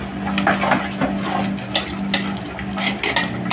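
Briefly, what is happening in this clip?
A spatula stirring rice in a metal cooking pot, with irregular clinks and scrapes as it knocks against the pot's sides.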